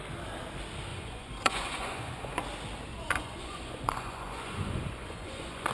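Ice hockey play in an indoor rink: about five sharp clacks of sticks and puck on the ice, spaced roughly a second apart, over the arena's steady background noise with faint voices.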